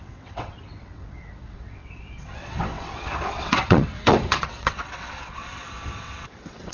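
Toy RC car's small electric motor whirring as it drives off a step for a jump, with several sharp plastic clatters about three and a half seconds in as it hits down. The whirr cuts off, then a few low thumps follow near the end.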